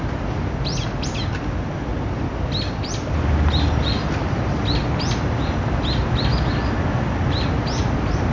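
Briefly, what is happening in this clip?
A small songbird chirping.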